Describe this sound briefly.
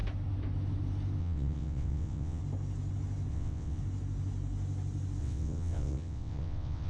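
Sport-fishing boat's engine running steadily under way: a loud, even low drone, with a hiss of water and wind over it.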